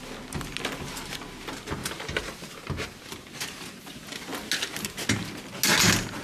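Scattered clicks and rustles of someone moving about in a small carpeted room, then a door's lever handle turned and the door opened, a louder clatter about six seconds in, with another sharp clack near the end.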